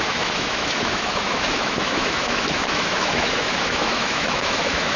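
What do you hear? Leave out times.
A stream running steadily, with footsteps on a leaf-covered dirt trail as light clicks over it.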